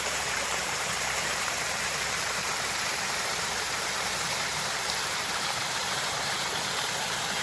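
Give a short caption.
Small woodland waterfall splashing down a bank into a shallow pool, a steady rushing of water.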